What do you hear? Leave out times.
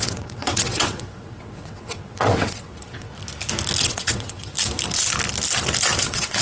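Hands handling a box of trading-card packs and tearing open a foil card pack, crinkling and crackling.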